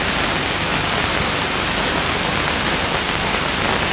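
Steady hiss of an old film soundtrack, with no other sound.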